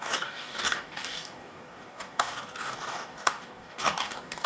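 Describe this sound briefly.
Hobby knife cutting around the bottom of a thin white disposable bowl.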